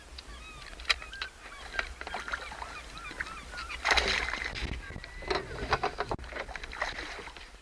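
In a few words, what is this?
fish splashing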